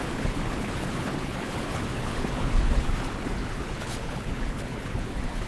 Wiese und Bach auf der Lauchernalp
Wiese und Bach auf der Alp, wenig Wind, Wetter durchzogen mit blauem Himmel, Mond erscheint so langsam
Wiler (Lötschen), Schweiz, 8 July 2011